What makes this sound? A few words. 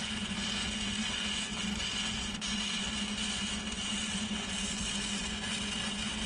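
welder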